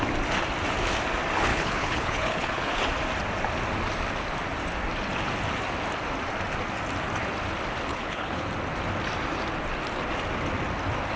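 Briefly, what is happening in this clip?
Steady rushing noise of wind and sea water.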